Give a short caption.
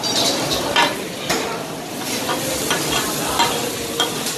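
Kata-kat sizzling in butter on a flat iron griddle as metal blades and a fork-like metal scraper clack and scrape across the hot steel, the clicks coming irregularly over the sizzle.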